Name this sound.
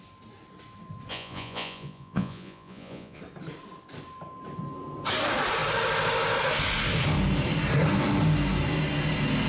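car engine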